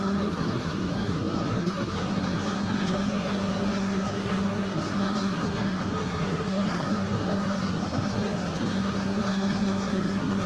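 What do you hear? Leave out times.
A vehicle's engine running at a steady, unchanging hum, mixed with rushing road and wind noise, heard from on board while moving.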